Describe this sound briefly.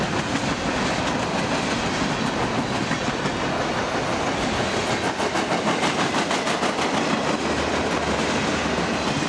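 Freight cars of a mixed freight train rolling past at track speed: a steady rumble and clatter of steel wheels on the rails.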